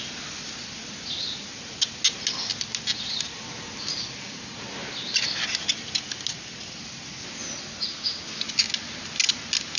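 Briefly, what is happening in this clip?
Onions being set down into a styrofoam lunch-box tray.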